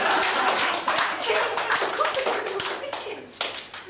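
Audience applause, dense at first and thinning out to scattered claps over a few seconds, with voices underneath.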